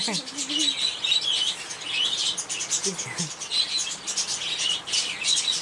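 Small caged parrots chirping and chattering continuously, a dense overlapping flock chatter, with a brief lower sound about three seconds in.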